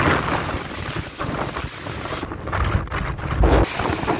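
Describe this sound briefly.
Typhoon wind and rain.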